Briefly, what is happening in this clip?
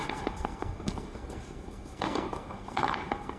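Frontenis rally.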